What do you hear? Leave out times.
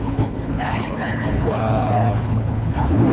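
Exotic sports-car engines revving and driving past.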